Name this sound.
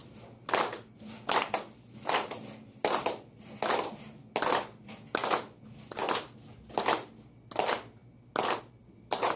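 clapping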